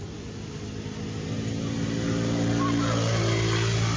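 A motor engine hums steadily and grows louder from about one and a half seconds in, rising a little in pitch near the end, as if a vehicle is coming closer.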